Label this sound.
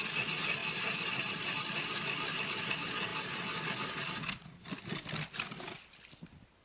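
ice auger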